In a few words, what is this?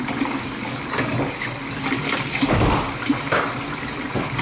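dishwashing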